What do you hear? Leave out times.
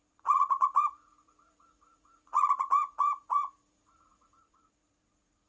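Zebra dove (perkutut) singing.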